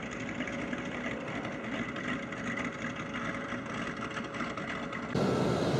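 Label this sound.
light aircraft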